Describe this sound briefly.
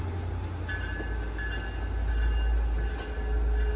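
MBTA diesel switcher locomotive running with a deep, steady rumble as it moves a train of bilevel commuter coaches slowly past. Steel wheels on the rails add intermittent thin squealing tones.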